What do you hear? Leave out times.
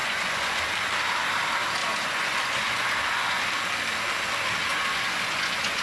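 HO scale model train of double-stack container cars rolling past on the track: a steady rolling noise with a few faint clicks.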